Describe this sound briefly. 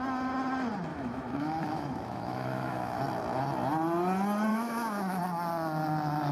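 A radio-controlled speedboat's brand-new motor on its first run, holding a steady high pitch at speed.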